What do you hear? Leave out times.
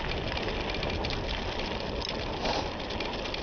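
Wheels of a dog-drawn dryland rig rolling over a dirt and gravel track.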